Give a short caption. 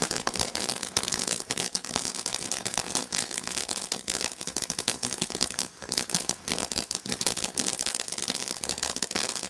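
Glow Worm Party firework fountain crackling densely and rapidly, a fast run of sharp pops from bursting crackle stars.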